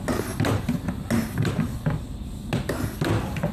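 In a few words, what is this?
windway cutter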